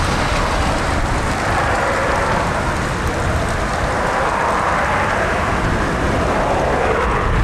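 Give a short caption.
Pilatus PC-9's PT6A turboprop engine and propeller droning on final approach to land, growing a little louder as the aircraft nears, with a wavering pitch. Wind rumbles on the microphone underneath.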